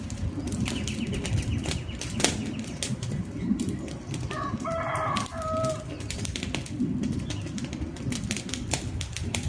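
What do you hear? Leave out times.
Wood campfire crackling, with dense irregular pops and snaps over the low rush of the flames.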